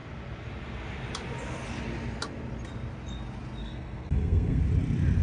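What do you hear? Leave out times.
Road traffic.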